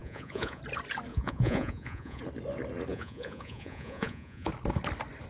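Hands working in shallow muddy water: small trickles and splashes, with scattered sharp clicks and knocks and two louder knocks a little past the middle.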